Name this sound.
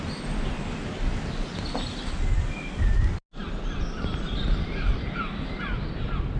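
bird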